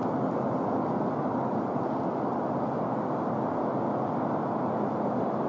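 Steady low background rumble with no distinct events and no duck call.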